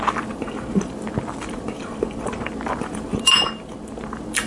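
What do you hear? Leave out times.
A metal fork clinking and scraping against a glass bowl as spicy instant noodles are twirled up, with several sharp ringing clinks, between spells of close-miked chewing.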